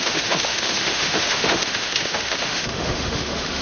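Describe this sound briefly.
Hail and heavy rain pelting down, a dense steady clatter of many small impacts.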